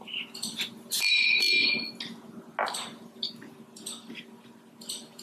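A brief ringing clink, like a brush against glass, about half a second in. A sharp tap follows, then faint scratching ticks of a paintbrush working paint in the pans of a watercolour palette.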